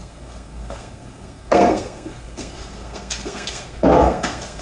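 Two sudden solid thumps about two seconds apart, with a few faint small knocks between them.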